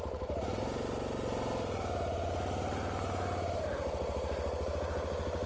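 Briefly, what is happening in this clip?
Honda XR250 Tornado's single-cylinder four-stroke engine running at low revs with an even beat of firing pulses.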